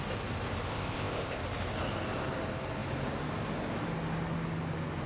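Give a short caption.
Western Star semi tractor's diesel engine running and moving off at low speed.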